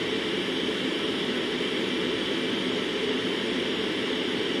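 Steady fan and air-handling noise: an even hiss and hum that does not change, with no distinct sound from the robot arm's motion.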